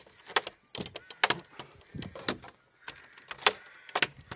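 Metal gate hardware on a timber gate being worked by hand: a galvanised barrel bolt and a ring-handle latch, giving a series of about eight sharp metallic clicks and clacks.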